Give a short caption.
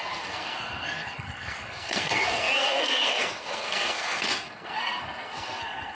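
Traxxas Sledge RC monster truck's electric motor whining as it drives in a concrete skatepark bowl, the pitch rising and falling with the throttle.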